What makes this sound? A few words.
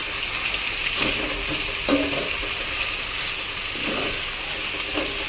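frying food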